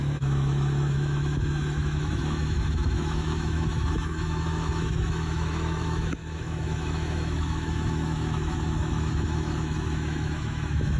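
Honda Fourtrax 300 ATV's single-cylinder engine running steadily, with a short sudden dip about halfway through and getting louder near the end.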